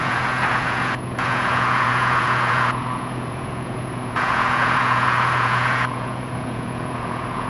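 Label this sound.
airplane engine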